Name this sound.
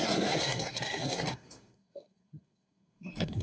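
wood lathe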